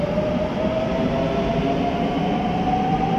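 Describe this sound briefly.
JR West 683-series and 681-series limited-express electric train pulling out and accelerating past.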